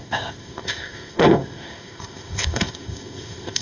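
Handling noise from a handheld camera: a few sharp taps and bumps against the hand and body. The loudest comes about one and a half seconds in, and a quick cluster follows near three seconds.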